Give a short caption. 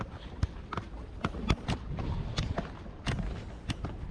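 Footsteps and gear knocking on limestone breakwater boulders as someone clambers down over them: irregular sharp clicks and knocks.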